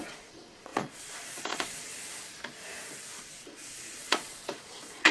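Whiteboard being wiped clean by hand: soft rubbing strokes across the board, with a few sharp taps and knocks.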